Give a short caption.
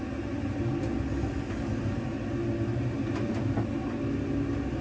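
Rear-mounted inline-six diesel engine of a Scania K400IB coach, heard from inside the cabin, running with a steady rumble and hum. A few faint clicks come through at intervals.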